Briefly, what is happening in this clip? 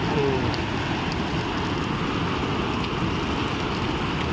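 Steady rushing roar of a muddy river in full flood, mixed with falling rain.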